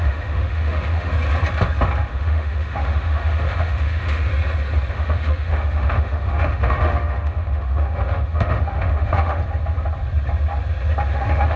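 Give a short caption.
Subaru Outback's flat-four engine and drivetrain running hard over a rough, rocky dirt track. There is a steady deep rumble of tyres and suspension, with frequent clattering knocks from stones and suspension hits.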